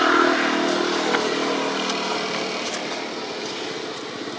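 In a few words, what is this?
motor vehicle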